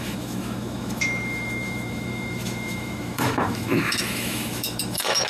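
Pliers and brass faucet fittings clanking and clinking as a brass connection is worked off: one sharp clank a little past the middle, a few lighter clicks, then a quick run of clinks near the end.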